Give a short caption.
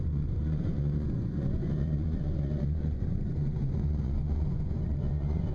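Steady rush of airflow over a glider's canopy in flight, heard inside the cockpit as an even low rumble.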